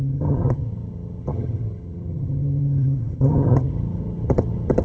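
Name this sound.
car exhaust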